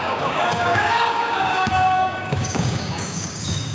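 A basketball being dribbled on a gym's hardwood floor during a game, with players' voices in a reverberant hall.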